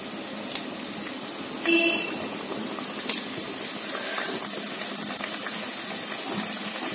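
Chakli (spirals of rice-flour dough) deep-frying in hot oil in an iron kadai: a faint, steady sizzle that grows slightly louder. There are two sharp clicks, under a second in and about three seconds in, and a brief tonal sound about two seconds in.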